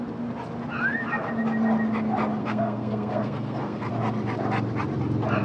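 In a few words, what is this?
dog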